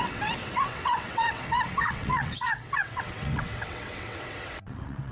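Peach-faced lovebird chirping: a quick run of short, sharp chirps, about three a second, that stops about two and a half seconds in.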